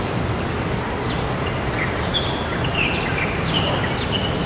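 Steady ambient background noise with a series of short, high chirps from small birds calling on and off.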